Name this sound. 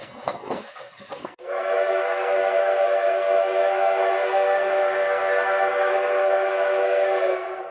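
train horn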